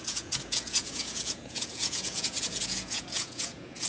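A small brush scrubbed in quick back-and-forth strokes over a laptop's RAM module and memory slot area, cleaning off dust. It is a dry rubbing, several strokes a second, with a couple of brief pauses.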